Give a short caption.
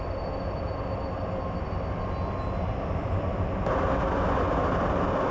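Electric locomotive EU07A-001 moving slowly at the head of a passenger train, its motors whining with several tones that drift slowly in pitch over a steady rumble of wheels.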